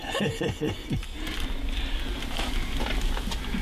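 A man's short laugh, a few quick chuckles in the first second, then only a low steady background hum.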